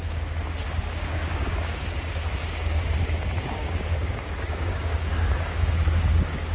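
Wind on the microphone: a steady low rumble under an even outdoor hiss.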